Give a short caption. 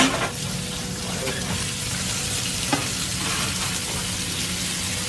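Fish pieces and chopped onion frying in oil in a large steel stockpot.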